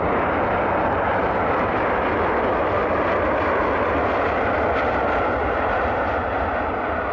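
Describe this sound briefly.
Bombardier CRJ regional jet's two rear-mounted turbofan engines during the landing rollout.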